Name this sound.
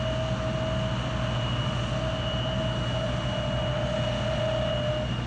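jet engine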